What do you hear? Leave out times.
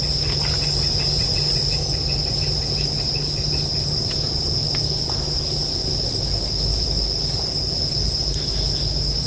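Steady high-pitched chirring of night insects in a tropical forest, with a low steady hum beneath it.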